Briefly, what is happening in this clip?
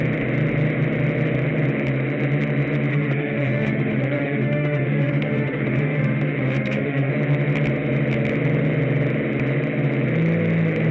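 Electric motors and propellers of a Y6 hexacopter in flight, recorded from the camera on board. They make a steady, loud drone of several close tones over a propeller hiss, the pitch shifting slightly as it manoeuvres.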